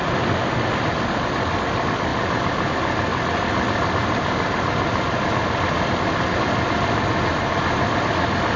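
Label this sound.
car engine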